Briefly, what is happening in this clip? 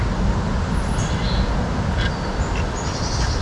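Small birds chirping and calling now and then over a steady low rumble.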